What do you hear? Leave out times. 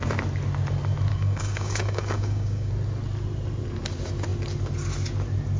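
Light scattered taps and clicks.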